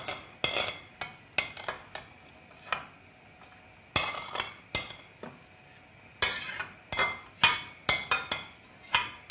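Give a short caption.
A metal spoon scraping and clinking against stainless steel cookware while a thick sour-cream gravy is scraped out of a frying pan into a soup pot: irregular clinks and scrapes with a light metallic ring, in clusters with short pauses.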